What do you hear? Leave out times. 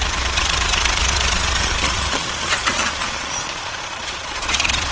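Massey Ferguson 135 tractor engine running steadily under load while pulling a disc plough through the soil, with a few sharp clicks.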